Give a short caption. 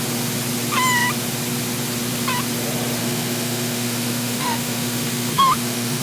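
Three-week-old kittens mewing faintly: about seven short, high cries scattered through, some dipping and rising in pitch. A steady low hum runs underneath.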